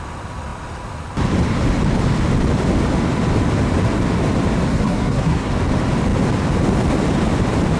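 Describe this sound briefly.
Mercedes-Benz GenH2 fuel-cell truck driving, heard from outside: a steady rumble of tyres on the road mixed with wind noise.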